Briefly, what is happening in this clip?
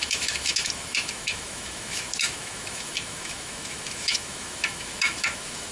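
Irregular clicks and light taps of plastic and metal parts being handled as a paper feed clutch is fitted onto its shaft inside a Ricoh MP 4000-series copier and a metal bracket is picked up.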